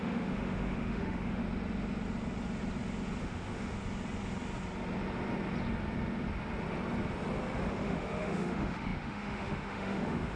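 Expedition truck under way, heard from inside the cab: a steady low engine drone under even road and wind noise.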